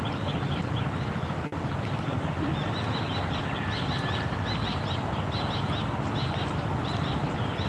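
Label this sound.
animal chirps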